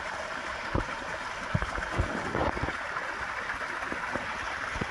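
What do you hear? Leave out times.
Small woodland stream cascading over rocks in a series of little falls: a steady rush of splashing water, with a few brief low bumps.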